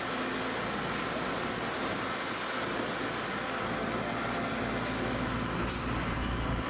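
Diesel engines of a dump truck and a Samsung wheeled excavator running steadily, the excavator working its hydraulics as it swings a loaded bucket over toward the truck.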